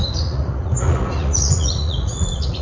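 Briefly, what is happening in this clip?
A small caged songbird singing a long, fast run of high chirps and trills, with only brief pauses.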